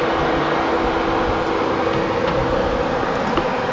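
Turbocharged Honda Civic engine idling steadily after a dyno pull, with an even hum.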